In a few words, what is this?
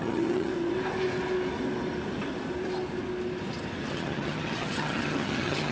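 freight train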